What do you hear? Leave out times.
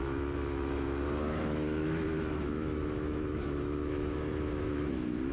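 Yamaha dirt bike engine being ridden, its pitch repeatedly climbing and dropping as the throttle is worked and gears change.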